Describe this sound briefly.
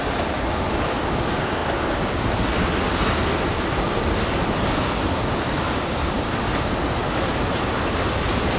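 Freight train's black tank cars rolling past on curved track: a steady noise of steel wheels on the rails, with a few scattered clacks.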